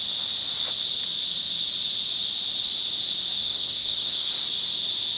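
Chorus of insects making a steady, high-pitched shrill drone.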